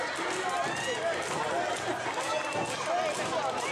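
Many Awa Odori dancers' voices calling out over one another, with a patter of dancing footsteps on the road.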